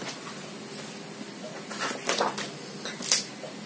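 Soft paper rustles and handling noises as a children's picture book is handled and a page turned: a few brief rustles, the loudest about three seconds in.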